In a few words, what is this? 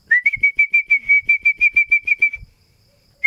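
dog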